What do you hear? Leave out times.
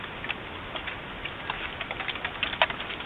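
Sheprador puppies eating dry kibble from a stainless steel bowl: faint, irregular crunching and small clicks, with a few sharper clicks scattered throughout.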